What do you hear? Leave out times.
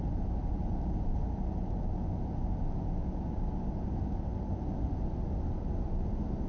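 Steady, muffled low rumble of a car driving, heard from inside the vehicle: tyre and engine noise on a rain-wet road.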